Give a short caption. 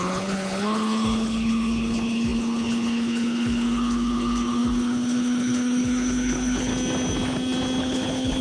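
Outboard motor of an aluminium fishing boat accelerating.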